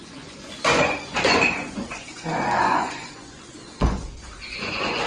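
Dishes and utensils clanking in a kitchen sink as they are washed by hand, with three sharp knocks and a running tap near the end. About halfway through, a low drawn-out call lasts under a second.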